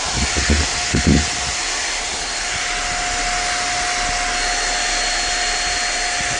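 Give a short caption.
INGCO 500 W electric paint spray gun's turbine motor running steadily: a constant rush of air with a thin high whine, on a spray test with water in its tank.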